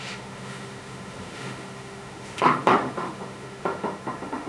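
Two sharp knocks, then a run of lighter clicks and taps, as a metal bow riser, screws and a screwdriver are handled and set down on a wooden tabletop.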